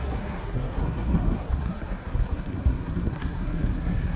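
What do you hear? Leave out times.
Wind buffeting the microphone of a handlebar-mounted GoPro on a moving bicycle: a loud, unsteady low rumble.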